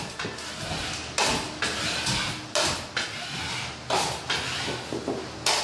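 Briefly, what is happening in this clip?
A steel drywall taping knife scrapes and wipes joint compound along taped wall-to-ceiling angles, with irregular sharp metal clacks and taps of the tools.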